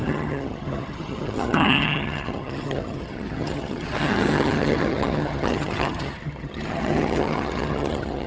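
Wind buffeting the microphone over small waves lapping on a gravel shoreline, with a brief louder burst of noise about two seconds in.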